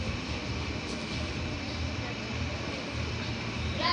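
Indistinct murmur of voices over a steady low rumble, with no clear words.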